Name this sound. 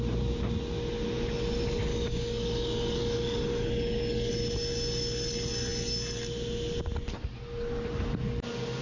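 table saw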